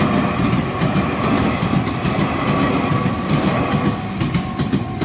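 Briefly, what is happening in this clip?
Japanese level-crossing warning bell ringing steadily.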